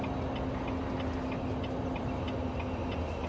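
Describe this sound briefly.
Semi-truck's diesel engine running steadily under way, heard inside the cab.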